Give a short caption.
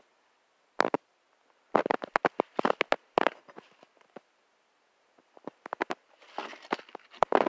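Footsteps crunching and scraping on loose stone and gravel: clusters of sharp crackly clicks with near-silent gaps between them.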